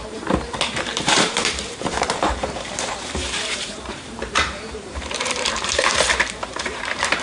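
Foil trading-card packs crinkling and rustling as a Panini Chronicles Draft Picks hobby box is opened and its packs are lifted out, with scattered taps and clicks of cardboard. There is a sharp tap nearly four and a half seconds in.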